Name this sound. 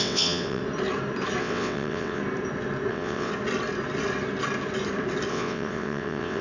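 spoon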